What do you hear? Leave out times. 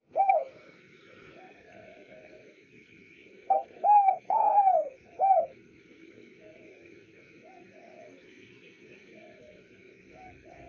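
Spotted dove cooing.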